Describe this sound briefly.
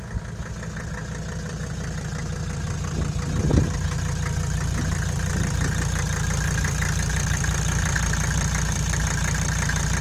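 Mercedes-Benz 300D five-cylinder turbo diesel running at idle.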